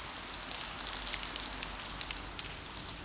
Base sous-marine de, Saint-Nazaire, France - the rain in the submarine base of Saint-Nazaire
recorded with a H4zoom
France métropolitaine, France, 21 November 2019